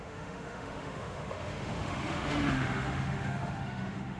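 Nissan Patrol GR 4x4 driving past on a gravel track. Its engine and the crunch of tyres on gravel grow louder, peak about halfway through, then fade.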